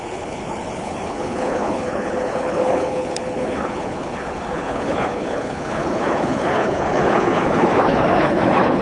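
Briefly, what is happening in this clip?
Gulfstream G150 business jet taking off, its twin Honeywell TFE731 turbofans at takeoff power.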